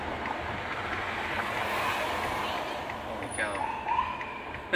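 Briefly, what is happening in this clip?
Busy city street traffic heard from inside a slow-moving car's cabin.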